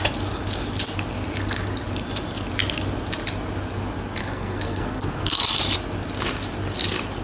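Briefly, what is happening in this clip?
Close-miked eating of puri and chicken curry by hand.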